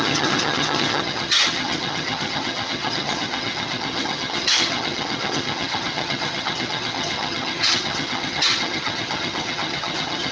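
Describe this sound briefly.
Several vintage stationary engines running together.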